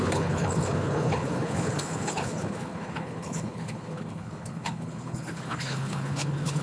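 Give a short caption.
Metal tools and mower parts clicking and clinking as work goes on under a ride-on mower's transaxle.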